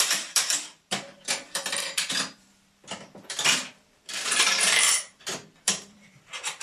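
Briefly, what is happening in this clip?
Bryans Elevenses Allwin-style penny slot machine being played: a penny put in the slot and the ball flicked round the dial with the lever, giving metallic clicking and rattling from the coin and ball mechanism. The clatter comes in bursts one after another with short pauses.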